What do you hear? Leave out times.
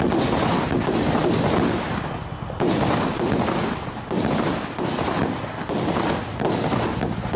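Absolute Fireworks Starburst 50-shot cake firing: a continuous rapid run of shots and bursts.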